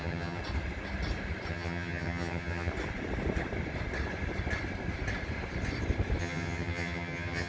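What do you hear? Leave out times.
Freight train wagons rolling slowly past, their wheels clicking irregularly over the rail joints over a low rumble, with a faint high-pitched squeal.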